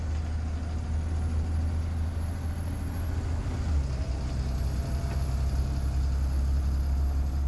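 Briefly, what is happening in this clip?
2004 Blue Bird 3800 school bus with a DT466E inline-six turbo-diesel, heard from inside the cab while driving.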